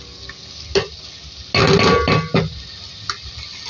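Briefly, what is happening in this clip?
Wooden spoon stirring and scraping thick onion-tomato masala frying in oil in a metal pot, over a steady sizzle.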